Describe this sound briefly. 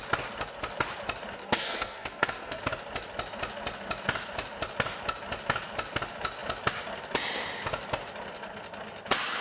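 1949 John Deere BW's two-cylinder engine idling with a steady putt-putt of firing pulses, still running on the fuel it is sucking after the fuel has been shut off.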